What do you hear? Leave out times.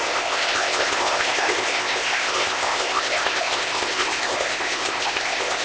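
Shallow rocky brook flowing and splashing over stones in small cascades: a steady, even rush of trickling water with no single splash standing out.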